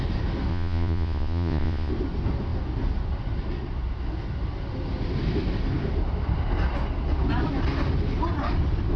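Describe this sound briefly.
Inside a moving electric commuter train: a steady rumble of wheels on rail and the running gear, strongest in the low end, going on without a break.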